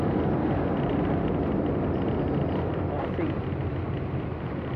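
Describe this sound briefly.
Philippine National Railways commuter train running, heard from inside a carriage.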